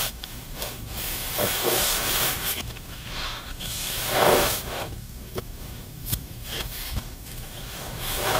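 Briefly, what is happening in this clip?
Kinetic sand being squished and pressed by hands.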